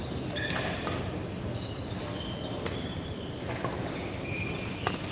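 Badminton rackets striking a shuttlecock in a rally, a few sharp hits a second or two apart, with short squeaks from players' shoes on the court floor, echoing in a large hall.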